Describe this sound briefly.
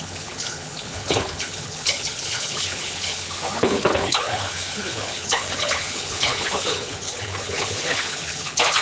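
Kitchen tap running into a stainless steel sink while dishes are washed by hand, with frequent short clatters of metal bowls and utensils knocking together.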